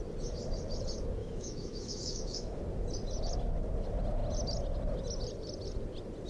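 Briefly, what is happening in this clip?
Swallows twittering in quick clusters of chirps throughout, over the wind moaning through the open doors and sagging window frames of an old wooden shack, a steady eerie undertone that swells and eases.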